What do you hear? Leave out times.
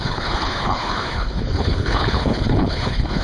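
Wind rushing over the microphone of a camera carried by a skier moving downhill, mixed with the hiss of skis on packed snow.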